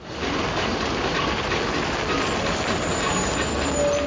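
A small city bus running at a roadside stop, its engine a low steady rumble under even street traffic noise.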